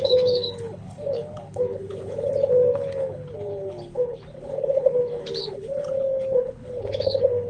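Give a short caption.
Several captive turtle doves (burung puter) cooing over and over, their arched coos overlapping, with short high chirps of small birds scattered above them. A low hum comes and goes underneath.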